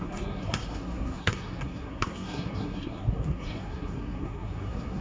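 Basketball dribbled on a concrete court: four even bounces about three-quarters of a second apart in the first half, over a steady low rumble.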